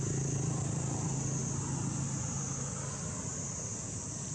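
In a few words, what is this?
vehicle engine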